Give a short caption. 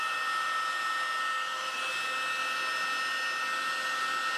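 Heat gun blowing hot air to melt crayons in paper cups.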